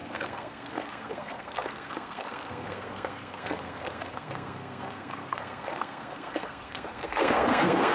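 A person jumping into a pool: a sudden loud splash about three-quarters of the way through, then water splashing and falling back, fading over the next second or two.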